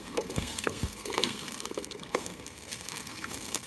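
Dry sticks and brushwood crackling and snapping as they are picked up and bundled by hand for firewood, in scattered, irregular clicks and crunches.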